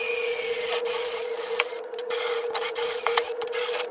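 Cordless drill running steadily at one even pitch as it bores through a steel pan and the MDF beneath, with a hiss of cutting and scattered sharp ticks from the bit and chips.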